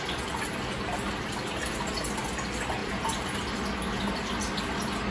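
Aquarium water bubbling and trickling steadily, with many small drips and pops, over a low steady hum.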